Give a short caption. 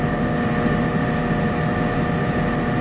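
Wheel loader's diesel engine running at a steady speed: a constant hum with several held tones over a low rumble.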